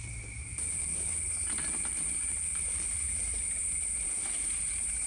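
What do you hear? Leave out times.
A steady, shrill chorus of insects.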